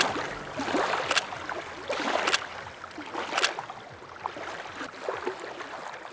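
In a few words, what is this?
water splash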